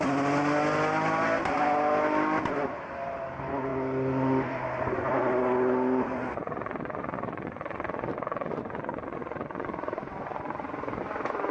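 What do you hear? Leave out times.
Peugeot 208 T16 Pikes Peak race car's twin-turbo V6 engine at full racing pace, revving up through the gears.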